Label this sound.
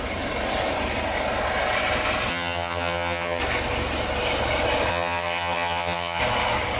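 jet airliner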